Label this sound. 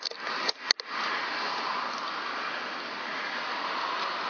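wind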